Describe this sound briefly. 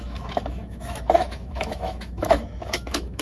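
Irregular light clicks and taps of plastic as the roof of a plastic G scale caboose is handled and pressed down onto its body to make the lighting contacts meet.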